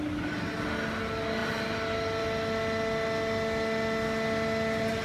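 Fully automatic horizontal baling press for waste cardboard and its feed conveyor running: a steady machine whine of several held tones over a constant noise, the tones settling in about half a second in.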